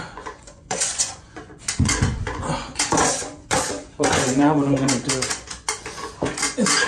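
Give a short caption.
Drywall taping knife clacking and scraping against a hawk loaded with joint compound, a run of sharp irregular clicks and scrapes, as a light coat is worked onto the ceiling.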